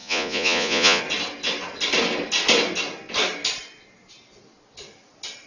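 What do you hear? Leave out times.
Metal slide latch and wire door of a steel kennel rattling and clicking as a cat paws and pulls at the latch.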